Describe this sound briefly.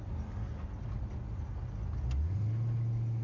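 Cammed 6.0 L LS V8 in a 1970 Cutlass, heard from inside the cabin while driving.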